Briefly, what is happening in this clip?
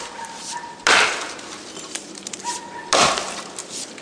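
Rinaldi "American" boy's axe chopping into a fallen beech log.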